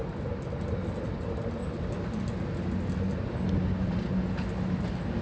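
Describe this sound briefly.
GE ES40DC diesel-electric locomotive's V12 diesel engine running with a steady low rumble as the freight train approaches and passes.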